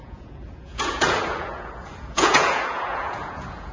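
Squash ball being struck in a rally: sharp smacks of racket and ball off the court walls, in two quick pairs about a second and a half apart, each ringing on in the court's echo.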